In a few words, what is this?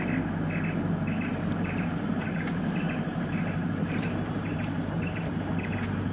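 insects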